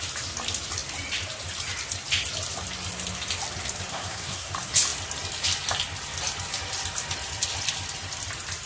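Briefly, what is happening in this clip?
Rainwater pouring steadily off a terrace in light rain, with scattered drips and drops clicking throughout.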